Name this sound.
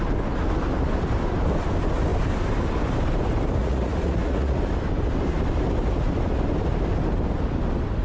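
wind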